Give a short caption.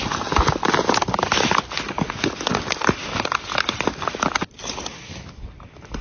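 Crinkling and rustling of a self-heating meal kit's plastic-and-foil pouch being handled.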